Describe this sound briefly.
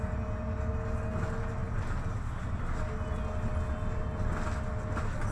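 MAN NL263 city bus driving, heard from the front of the passenger cabin: a steady low rumble of engine and road.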